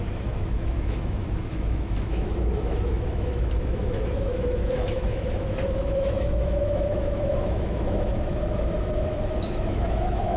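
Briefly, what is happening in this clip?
Cabin sound of an MTR Tuen Ma line IKK-Train electric multiple unit under way: a steady low rumble of wheels on the track.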